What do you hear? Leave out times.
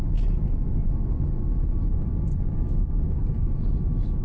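Cabin noise inside a Boeing 787-9 Dreamliner on approach: a steady, loud rumble of the engines and rushing air.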